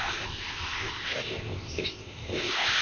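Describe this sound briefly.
Small waves washing onto a sandy beach.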